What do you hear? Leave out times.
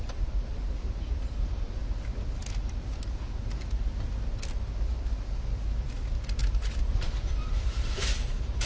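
Passenger train in motion: a steady low rumble, with scattered sharp clicks and brief rattles.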